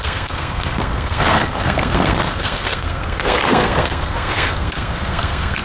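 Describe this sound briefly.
Tea bushes being hand-picked: a scatter of sharp little snaps and clicks as the tender shoots are plucked, with leaves rustling, over a steady low rumble.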